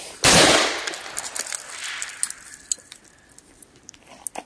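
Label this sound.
rifle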